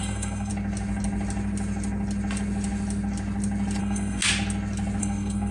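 A steady low hum with faint, rapid ticking over it, and one sharp click about four seconds in.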